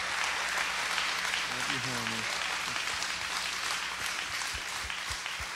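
An audience applauding: a fairly quiet, even patter of many hands clapping that dies away near the end, with a brief faint voice about one and a half seconds in.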